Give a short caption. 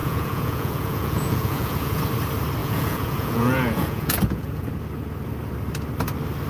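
A vehicle engine idling steadily, heard from inside the cab.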